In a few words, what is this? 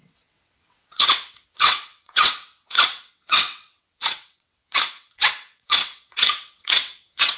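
salt shaker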